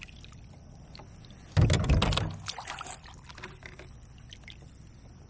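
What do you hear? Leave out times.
Water splashing as a hooked largemouth bass is scooped into a landing net beside a kayak: a few short splashes.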